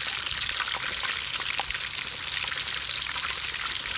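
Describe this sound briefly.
Whole chicken deep-frying in oil in a metal wok: steady sizzling with dense crackles.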